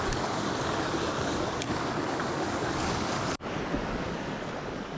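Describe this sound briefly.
Creek water running steadily, a continuous rushing noise.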